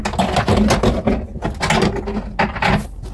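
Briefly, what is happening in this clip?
Irregular clicks, knocks and rattles of plastic and sheet-metal parts being handled inside a car door with its trim panel off.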